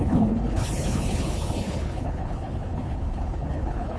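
Heavy truck's diesel engine running, with a hiss of released air from its air brakes about a second in that lasts just over a second.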